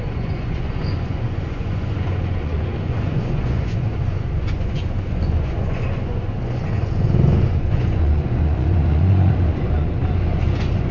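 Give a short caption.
Cabin sound of Arriva London bus SLS24 on the move: the engine drones low and steady.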